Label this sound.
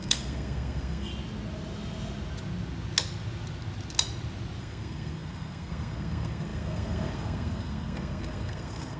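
fuel pump assembly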